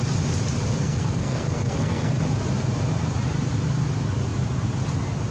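Steady outdoor background noise: a low rumble under an even hiss, with no distinct calls or knocks.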